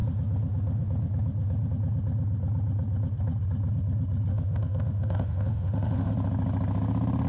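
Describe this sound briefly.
Harley-Davidson Road King's Twin Cam 88 V-twin running at low revs.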